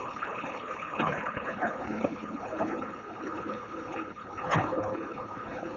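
JCB 3DX backhoe loader's diesel engine running steadily, with a few sharp knocks as the bucket works a pile of loose stones; the loudest knock comes about four and a half seconds in.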